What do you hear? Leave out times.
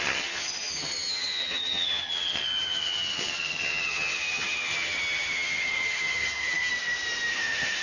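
Spinning ground-firework wheel (nar tal-art) spraying sparks: a loud, steady hiss with crackles.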